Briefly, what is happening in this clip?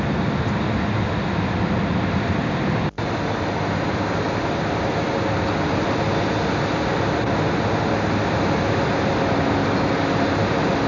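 Steady rush of industrial site noise and distant heavy machinery running.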